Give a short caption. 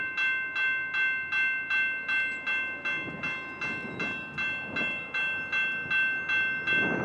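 Railroad grade-crossing bell ringing with rapid, regular strikes.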